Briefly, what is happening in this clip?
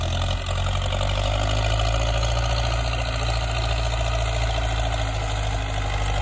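MTZ tractor's four-cylinder diesel engine running steadily while pulling a seed drill through ploughed soil.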